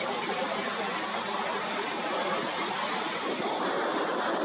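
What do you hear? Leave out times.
Jet engine noise from an Airbus A320neo (A320-251N, CFM LEAP-1A engines) passing overhead in flight.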